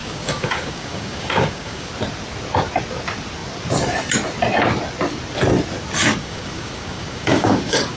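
Scattered light clicks and knocks as a cable reel with a plastic drum and metal frame is handled, turned over and set down, a dozen or so short sharp sounds at irregular intervals with quiet between them.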